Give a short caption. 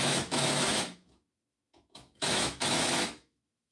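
Cordless drill driving lag bolts through a steel barn-door rail into the wall studs.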